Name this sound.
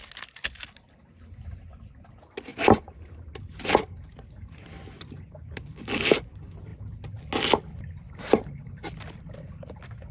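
knife chopping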